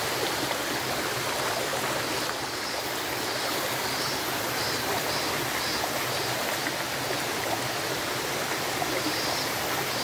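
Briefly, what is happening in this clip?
Mountain stream rushing steadily over rocks.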